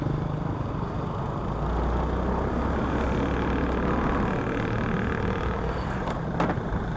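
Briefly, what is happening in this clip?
Steady rumble of wind on the microphone with the engine and tyre noise of a moving motorcycle and the surrounding street traffic.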